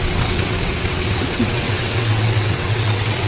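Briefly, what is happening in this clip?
Beef slices sizzling steadily on an electric tabletop grill, under a low steady hum.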